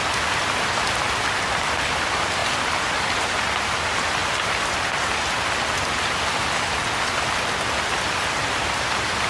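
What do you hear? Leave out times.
Rain falling on a pond's water and the surrounding grass and shrubs.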